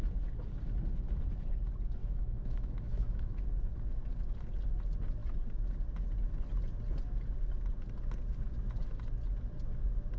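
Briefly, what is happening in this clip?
A vehicle driving along a dirt track: a steady low engine drone and road rumble, with scattered short knocks and rattles.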